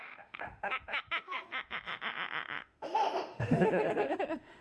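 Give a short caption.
Toddler laughing.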